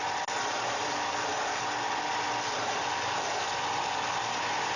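Ryobi belt sander running steadily, its abrasive belt grinding a drill bit held in a General 825 sharpener jig. The bit sticks out too far past the lip rest, so the belt grinds it down too short.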